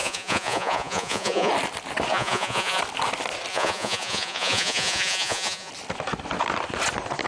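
Plastic shrink-wrap crinkling and crackling as it is pulled off a cardboard trading-card deck box, with small taps and scrapes of the box being handled.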